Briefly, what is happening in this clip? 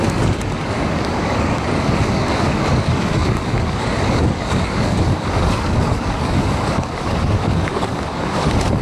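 Typhoon wind gusting on the microphone over rushing, surging water.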